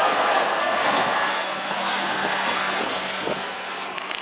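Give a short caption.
Jet engines of a Batik Air Airbus A320 on final approach for landing: a steady, loud jet noise.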